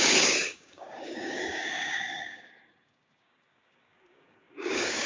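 A person breathing deeply and audibly during slow tai chi movements: a loud breath lasting about a second, then a softer, longer one, and another loud breath near the end.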